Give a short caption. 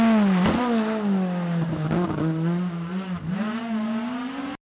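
Rally cars' engines on a tarmac stage. First a Peugeot 207 rally car accelerates past close by, its engine note climbing.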